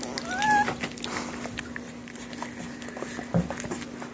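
A young puppy gives one short whimper that rises and then levels off, about half a second in. After it come faint scattered clicks and a soft thump past three seconds as the litter squirms, over a steady low hum.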